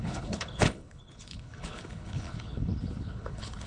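Rustling and bumps of someone getting out of a pickup truck's cab, with one sharp knock about a second in, over a steady low rumble.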